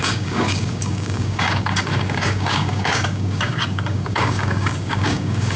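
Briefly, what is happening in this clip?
Small irregular clicks and rustles of an AV cable being handled and its plugs pushed into a camcorder's output jack and a CRT television's composite input jacks, over a faint steady low hum.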